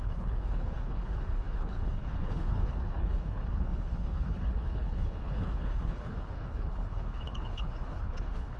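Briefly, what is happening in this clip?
Steady city traffic noise from cars passing through an intersection, dominated by a constant deep rumble, with a brief faint high squeak late on.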